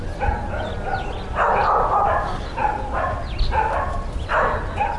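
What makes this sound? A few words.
dog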